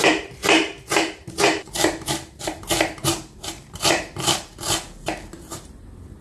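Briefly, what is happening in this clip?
Kitchen knife chopping onions finely.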